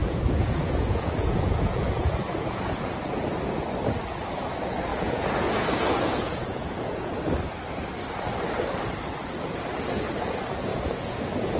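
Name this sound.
ocean waves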